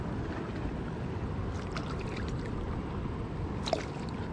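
Steady rush of flowing spillway water, with a sharp splash about four seconds in as a hand grabs at a small hooked catfish at the surface.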